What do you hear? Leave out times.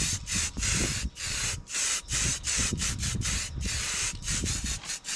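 Aerosol spray-paint can spraying in bursts.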